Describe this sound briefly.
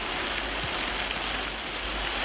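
Steady rain falling, a continuous even hiss.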